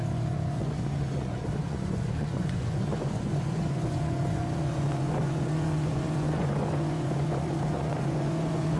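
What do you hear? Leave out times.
Polaris RZR side-by-side's engine running steadily under way.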